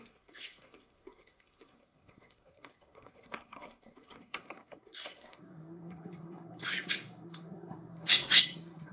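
Pet budgerigars: faint scattered clicks of pecking at seed, then a few short, sharp budgie squawks, the loudest about eight seconds in. A steady low hum starts a little past halfway.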